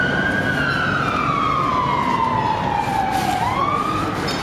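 A siren wailing: one high tone that slides slowly down over about three seconds, then swoops back up briefly and cuts off near the end.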